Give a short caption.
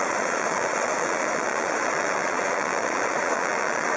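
Steady, unbroken rush of Victoria Falls, a huge curtain of water plunging into its gorge.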